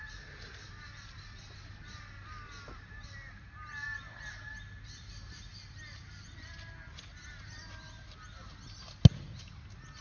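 Birds calling repeatedly in the background. About nine seconds in comes a single sharp thud: a boot kicking an Australian rules football in a drop punt at goal.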